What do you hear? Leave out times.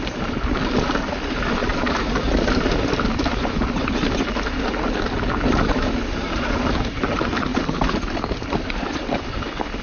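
Mountain bike rolling fast downhill over rocks and loose gravel: tyres crunching with constant small knocks and rattles from the bike, and a low rush of wind on the camera microphone.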